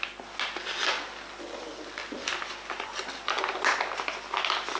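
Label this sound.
piping bag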